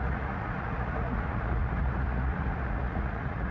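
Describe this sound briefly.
Road noise inside a moving car's cabin.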